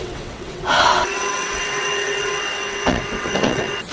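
A brief hiss about a second in, then a steady ringing tone made of several pitches held for about three seconds and cut off at the end. A single soft knock comes just after three seconds.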